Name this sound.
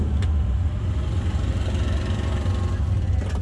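ATV engine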